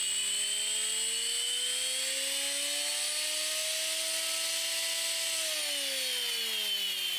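Antweight combat robot's brushless weapon motor spinning its blade: a high-pitched whine that climbs steadily as the blade spins up to about half speed, then drops from about five and a half seconds in as it is throttled back.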